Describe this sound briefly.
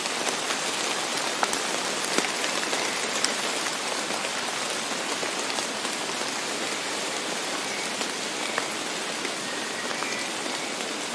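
Steady patter of rain falling on wet snow and brush, an even hiss dotted with small ticks of individual drops.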